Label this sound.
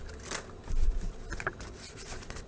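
card pack wrapper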